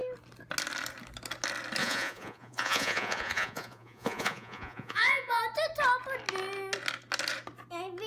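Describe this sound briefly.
Clear plastic bag crinkling and rustling in handfuls as plastic game pieces are pulled from it, with small hard plastic eggs and pieces clicking and clattering together.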